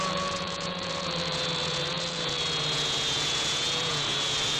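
Zoopa Q420 quadcopter drone's electric motors and propellers running, a steady whine that wavers and sinks slightly in pitch over a loud rushing noise.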